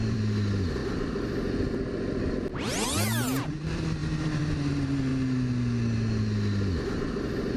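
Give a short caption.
BMW S1000RR inline-four engine heard from the bike's own camera.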